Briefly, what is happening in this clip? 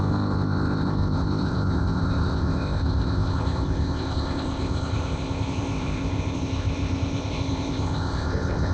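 Heavy diesel engine of earthmoving machinery running steadily.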